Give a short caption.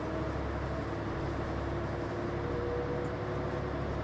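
Diesel engine of a KTR8000 railcar heard from inside the passenger cabin as the train pulls away and gathers speed.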